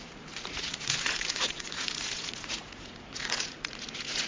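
Small clear plastic zip bags of diamond-painting drills crinkling as they are handled, in irregular rustles that come and go.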